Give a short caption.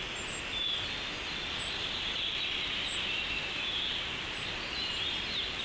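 Birds chirping and calling continuously in high, busy phrases.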